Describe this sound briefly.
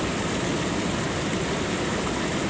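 Steady rushing noise of a large waterfall, even and unbroken throughout.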